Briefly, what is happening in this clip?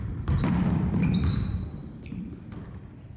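Basketballs bouncing on a hardwood gym floor during a scrimmage, a run of sharp knocks mixed with players' running steps and short high squeaks of sneakers.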